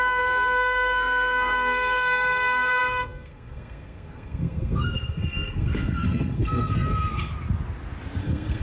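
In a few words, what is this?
car horn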